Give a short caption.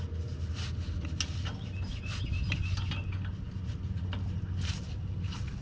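Hand tools on the rusty front driveshaft U-joint bolts of a 1956 International S-120 truck.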